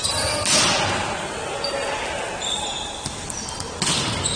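Indoor ball game in a sports hall: a ball is struck hard twice, about half a second in and again near the end, each hit ringing in the hall. Short high squeaks, typical of shoes on the court, run between the hits.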